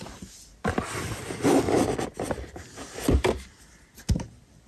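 A cardboard box being handled and turned on a wooden tabletop, its surfaces rubbing and scraping. There is a sharp knock a little under three and a half seconds in and a lighter one about a second later.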